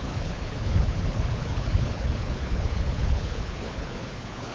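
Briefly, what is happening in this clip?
Rushing water of a small woodland waterfall cascading over boulders, as a steady, even rush.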